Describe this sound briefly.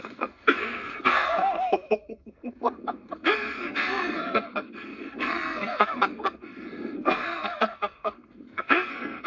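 People laughing hard in repeated bursts of breathy laughter, with some excited voices mixed in.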